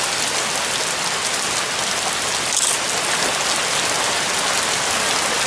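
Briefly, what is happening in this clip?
A steady hiss like falling rain.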